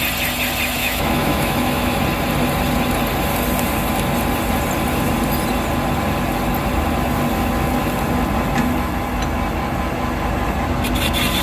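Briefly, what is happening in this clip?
Metalworking machine running steadily.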